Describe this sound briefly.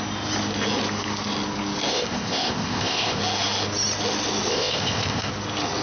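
RC rock crawler truck crawling slowly over rocks and gravel: irregular clicks, ticks and short scrapes of tyres and chassis on stone, over a steady low hum.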